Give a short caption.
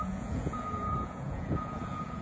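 Caterpillar 950M wheel loader's diesel engine running and revving while it lifts and dumps a bucket of snow into a dump truck.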